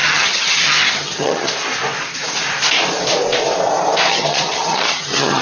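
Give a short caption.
Water splashing and churning in a jacuzzi tub: a steady hiss of moving water with many short, irregular splashes and knocks.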